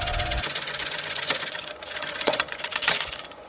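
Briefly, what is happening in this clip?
A bowl gouge cutting the wall of a spinning birch bowl on a wood lathe.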